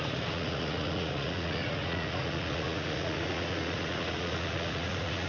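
Steady rushing noise with a low, even hum beneath it and faint voices of a watching crowd.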